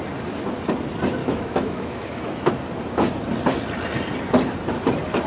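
Passenger train's wheels running over the rails, heard from aboard the moving coach: a steady rumble broken by sharp, irregularly spaced clacks at the rail joints.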